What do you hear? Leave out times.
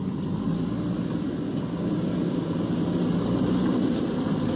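JCB 3DX backhoe loader's diesel engine running steadily as the machine works and drives on the dirt site.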